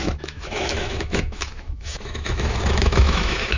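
Packing tape on a cardboard shipping box being slit with a small hand tool and pulled off: a continuous rough noise broken by several sharp clicks.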